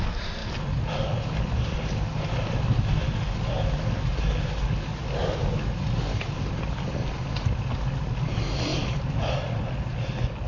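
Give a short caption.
A cyclist breathing hard in a steady, repeating rhythm while straining up a very steep paved climb on a heavily loaded bike, over low wind and tyre rumble on a handlebar-mounted camera.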